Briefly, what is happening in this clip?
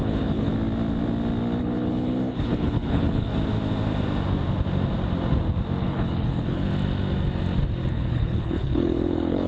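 Off-road motorcycle engine, heard from the rider's helmet, revving up and dropping again and again as the rider shifts gears and opens and closes the throttle.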